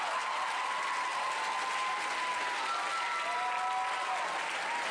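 Audience applauding, with several long, held high-pitched cheers over the clapping, most of them in the second half.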